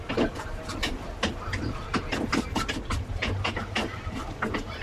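Wooden spatula scraping and knocking against a metal wok as kangkong and squid are stirred, in irregular strokes a few times a second.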